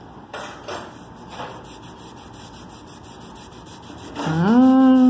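A sponge rubbing against a painted wall in a few faint strokes. Near the end comes a woman's long wordless vocal sound, rising in pitch and then held for about a second; it is the loudest thing.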